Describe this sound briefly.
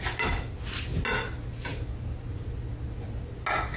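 Knife blade clinking and scraping against a plate while slicing through a cake.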